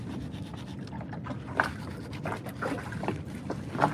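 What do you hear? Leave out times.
Fillet knife scraping and cutting against a wooden cutting board as the skin is worked off a small pompano fillet: faint scattered scrapes and clicks.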